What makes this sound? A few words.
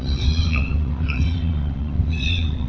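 animal calls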